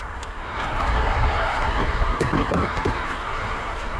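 Rear door of a 2014 Audi A3 Sedan being handled and shut: a quick cluster of knocks and clunks about halfway through, the loudest near the end of it, over a steady outdoor background hiss.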